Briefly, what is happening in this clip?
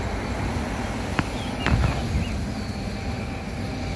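Steady low outdoor rumble of background noise.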